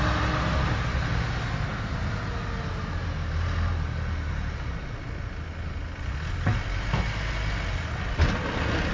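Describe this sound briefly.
Kubota M5-091 tractor's four-cylinder turbo-diesel engine running under load while pushing snow.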